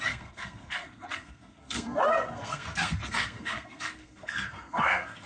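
A dog panting rapidly, broken by two short high-pitched barks about three seconds apart.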